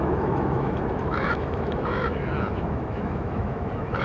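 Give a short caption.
About ten short, harsh animal calls, spaced irregularly, over a steady low background noise.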